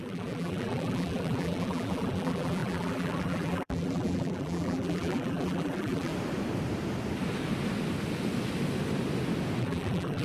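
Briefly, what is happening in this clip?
Ocean surf from a typhoon swell breaking onshore, a steady wash of waves.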